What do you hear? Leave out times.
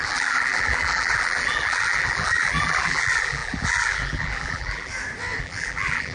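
A flock of crows cawing without a break, many calls overlapping.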